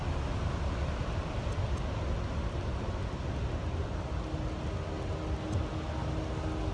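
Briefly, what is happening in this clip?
Heavy surf breaking over a rocky lava reef: a steady wash of crashing and churning water, with a deep rumble of wind buffeting the microphone underneath.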